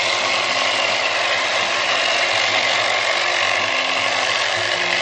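Thumlers UV-10 vibratory rock tumbler running, a steady loud rattle of rocks and grit churning in its 3D-printed plastic bowl over a low motor hum.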